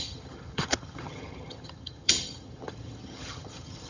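A few sharp, hard clicks in a quiet room: one at the start, a quick pair just under a second in, and another a little past two seconds, the first and last ringing briefly.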